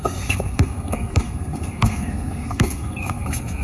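A basketball bouncing on a hard court: four sharp bounces, about two-thirds of a second apart, in the first three seconds.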